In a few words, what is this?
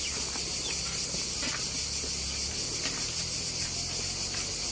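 cricket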